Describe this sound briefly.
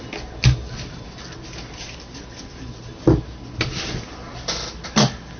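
Hands handling a shrink-wrapped trading-card box: a few separate taps and knocks.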